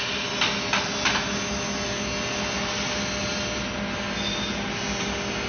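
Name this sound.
hammer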